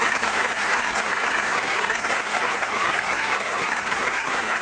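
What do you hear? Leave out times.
Audience applauding.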